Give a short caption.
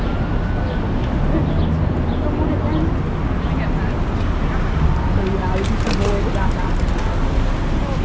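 City street ambience: steady traffic noise with indistinct chatter of passing pedestrians.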